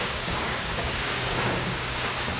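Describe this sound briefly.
Small motorboat running across open water: a steady low engine hum under wind buffeting the microphone and the hiss of water along the hull.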